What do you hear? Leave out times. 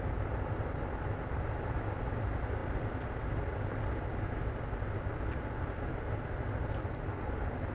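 Heavy rain pouring steadily, a dense rumbling hiss, with scattered small clicks and smacks of hand-eating and chewing on top.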